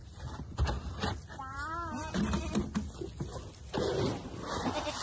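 A goat bleating once with a wavering pitch about two seconds in, amid a few sharp knocks and a rustling hiss later on as the herd crowds the feed tub.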